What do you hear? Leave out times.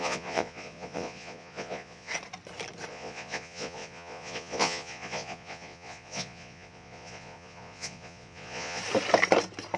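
Cardboard packaging of a CPU air cooler being opened and handled: rustling, scraping and small knocks.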